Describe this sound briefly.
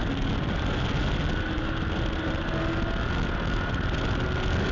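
Race truck's engine at racing speed, heard from inside the cockpit: it climbs in pitch again and again and falls back each time the throttle comes off.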